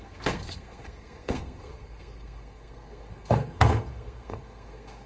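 Bowling ball return: a series of hard knocks as balls strike one another and the rack, the loudest two close together about three to three and a half seconds in, over a steady low rumble.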